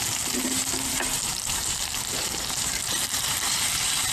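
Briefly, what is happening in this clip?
Eggs and sausages sizzling in a cast-iron skillet over a wood-burning camp stove, with a wooden spatula scraping and stirring the eggs in the pan.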